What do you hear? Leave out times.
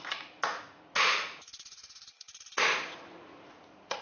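Pneumatic impact wrench running bolts down on a ZF 16S 1820 TO truck gearbox housing: a series of short, loud, rapid hammering bursts, about half a dozen, with fainter fast clicking between them.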